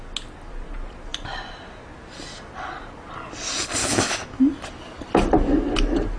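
Close-up eating sounds: faint clicks of chopsticks, then a short slurp about four seconds in as food is sucked in off a small dish held to the mouth. A sharper click follows, then faint chewing.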